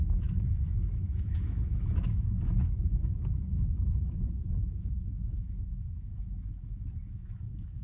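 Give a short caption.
Low in-cabin rumble of a 2014 Ford Edge driving over a rough, muddy dirt road.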